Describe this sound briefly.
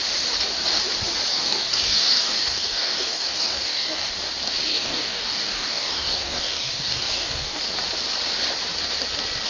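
Skis sliding over packed snow: a steady hiss.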